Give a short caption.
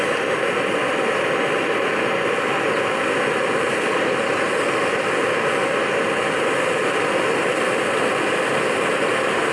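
Jetboil camp stove's gas burner running with a steady roaring hiss while its water boils.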